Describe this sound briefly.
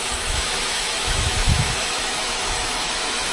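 Steady hiss of steam in the cab of steam locomotive 4110 as it stands with steam up.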